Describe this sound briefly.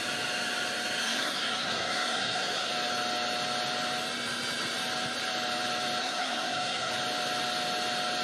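Shop vacuum running steadily with a constant whine as its hose sucks up dust.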